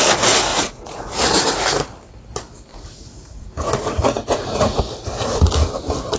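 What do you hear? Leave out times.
Cardboard boxes and plastic wrapping handled and opened by hand: irregular crinkling, rustling and tearing.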